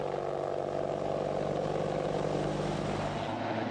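AH-64 Apache attack helicopter hovering, its turbine engines and rotor running with a steady hum made of several held tones.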